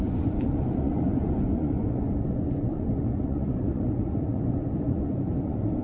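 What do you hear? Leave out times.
Airliner cabin noise as an Airbus A320 lands: a steady rumble of engines and airflow.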